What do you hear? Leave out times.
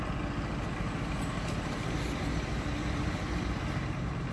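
Mercedes-AMG GT sports car's V8 engine running at a steady idle, a low even rumble with no revving.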